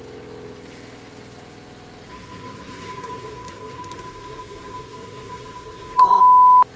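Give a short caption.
Bobcat 743 skid-steer loader's diesel engine running steadily.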